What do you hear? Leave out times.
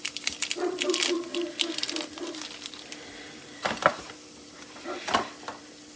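Plastic bacon packaging crinkling as it is handled, with a few sharp snips of scissors cutting the bacon.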